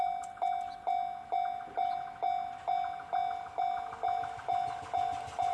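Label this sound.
crossing bell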